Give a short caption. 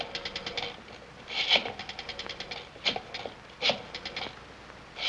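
A candlestick telephone's rotary dial clicks through several numbers in quick trains of clicks.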